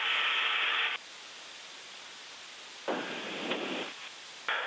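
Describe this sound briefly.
Bursts of radio static over the cockpit radio.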